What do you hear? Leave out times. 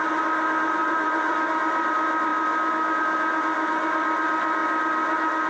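1955 Meuser metal lathe running steadily, with a whine of several held tones over a mechanical hum.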